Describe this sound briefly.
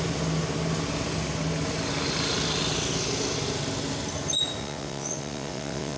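Street traffic: motorbikes and cars running along a narrow residential street, with engine sound rising and fading as they pass.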